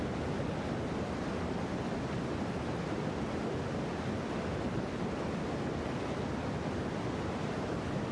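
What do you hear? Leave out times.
Small waterfall on a creek pouring over rocks into a rock pool: a steady, unbroken rush of falling water.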